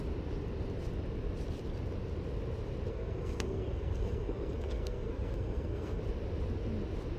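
Steady low rumbling noise from a camera carried along by a walking hiker on a dirt forest trail, with a few faint clicks and taps.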